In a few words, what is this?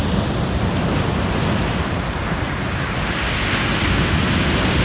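ocean surf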